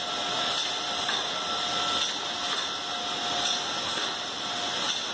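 Lollipop depositing production line running: a steady machine din with a faint steady whine in it and occasional light clicks.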